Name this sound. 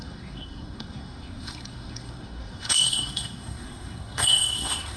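disc golf basket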